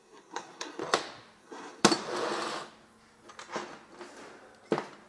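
Metal engine parts clinking and knocking against each other and a stripped-down engine block as they are handled. There is a sharp knock about two seconds in with a brief scrape after it, and a few lighter clicks later on.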